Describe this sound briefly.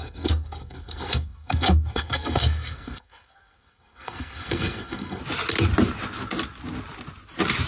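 Small socket ratchet clicking in runs as the screws holding a speaker in a carpeted parcel shelf are backed out, with the tool and screws rattling.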